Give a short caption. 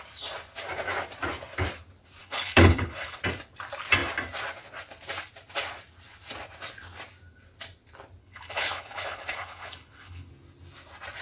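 A worn kitchen sponge scrubbing greasy cooktop grates in soapy water, in irregular strokes with light knocks of the metal.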